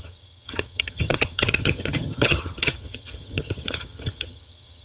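Handling noises from a motorcycle helmet being moved about on a desk: a run of irregular clicks, knocks and scrapes from about a second in, stopping about four and a half seconds in.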